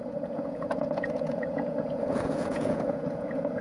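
A steady low hum with a few light clicks, about a second in and again near the end.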